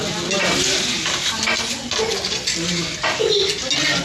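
Indistinct background chatter with scattered light clicks and clatter of steel plates and tumblers at a meal.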